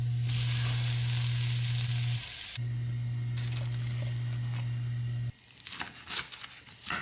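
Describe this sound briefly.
Food frying and sizzling in a pan while it is stirred, with small taps and scrapes of a utensil over a steady low hum. The sound changes abruptly several times.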